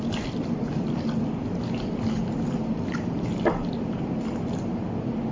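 Hands mixing seasoned shredded lamb in a glass dish: faint, irregular wet squishing over a steady low hum, with a single click about three and a half seconds in.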